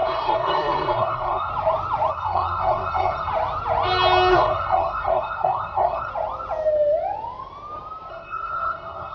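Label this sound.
siren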